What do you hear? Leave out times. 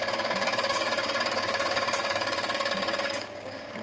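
Scroll saw running, its blade cutting through a stack of glued polycarbonate sheets with a steady buzz.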